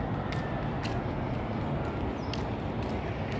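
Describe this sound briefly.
Street traffic.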